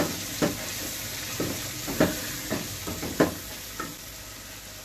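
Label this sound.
stirring pot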